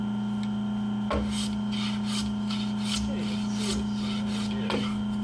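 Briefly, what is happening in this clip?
Hand plane taking short shaving strokes along a walnut rail held in a bench vise, trimming it to fit a joint pocket; several brief rasping passes over a steady background hum.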